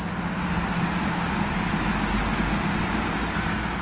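Road traffic running steadily: a low engine rumble with a faint steady hum, a little louder in the middle.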